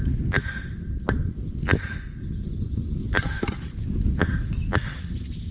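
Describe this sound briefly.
Axe chopping wood.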